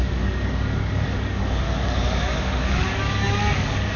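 Engines of the bucket trucks and tree-crew equipment running steadily: an even, low rumble that holds at one level.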